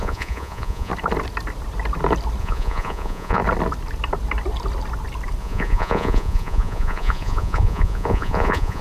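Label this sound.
kayak paddling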